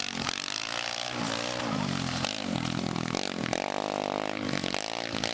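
Formula Student race car's engine revving hard, the pitch climbing and dropping again and again as the car accelerates, lifts off and turns around a cone course.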